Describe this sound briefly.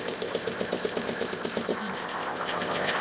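An old motorcycle engine running past with a rapid, even putter. A Barkas B1000 van with a three-cylinder two-stroke engine follows it by.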